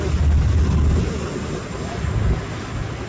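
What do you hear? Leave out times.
Engines of a passenger tour boat running under way: a steady low drone under a rushing hiss.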